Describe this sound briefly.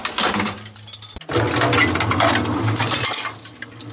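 Twin-shaft shredder's steel cutters tearing through a plastic printer: dense cracking and snapping of plastic with metallic clinks and clatter, broken by a few short lulls.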